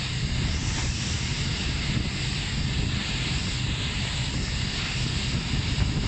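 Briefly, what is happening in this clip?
Engines of a passenger ferry running steadily under way, a constant drone mixed with the rush of water along the hull.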